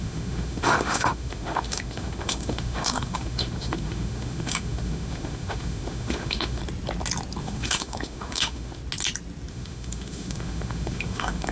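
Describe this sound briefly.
Close-up chewing and biting of a chewy Korean rice cake (tteok), with many short, sharp wet mouth clicks and smacks scattered through, over a low steady hum.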